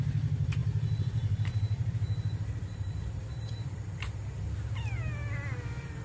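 A low, fast-pulsing engine-like rumble runs throughout and eases off after about three seconds, with a few sharp clicks of plastic toys being handled. About five seconds in, a long falling wail with several overtones starts and then holds steady.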